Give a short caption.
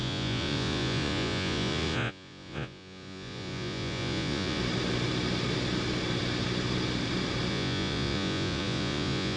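Light single-engine propeller aeroplane's engine and propeller droning steadily in cruise, heard from inside the cabin, with a strong low hum under a hiss of airflow.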